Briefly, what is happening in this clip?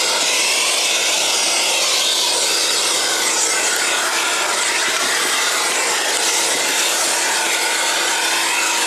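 Workshop vacuum cleaner running steadily with a floor-head attachment drawn over sawdust on wooden boards.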